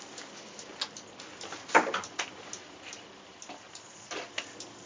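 Scattered light clicks and ticks, with one sharper snap about two seconds in. Near the end the Homelite electric chainsaw's motor starts up, its whine rising in pitch.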